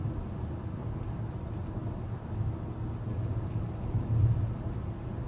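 Car driving at road speed, heard from inside the cabin: a steady low rumble of engine and tyre noise, a little louder about four seconds in.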